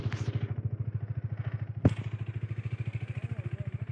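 Motorcycle engine idling with an even, rapid low putter, and a single sharp click about two seconds in.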